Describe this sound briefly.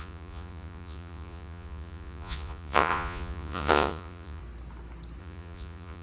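Tableware clattering on a table.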